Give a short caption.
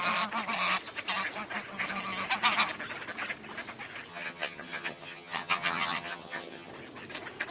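A large flock of mallard ducks and domestic geese calling all at once in a continuous clamour of quacks and honks, swelling into louder bursts several times.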